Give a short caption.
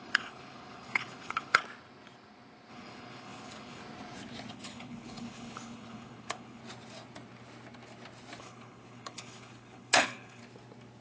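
Handling noise from fitting a CR2032 coin-cell battery into a desktop motherboard's battery socket: scattered clicks, metallic taps and scrapes of fingers, cables and the cell.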